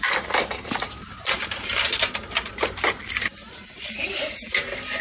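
Christmas ornaments with cardboard tags being handled and dropped into a plastic shopping cart: irregular clicks and light clattering.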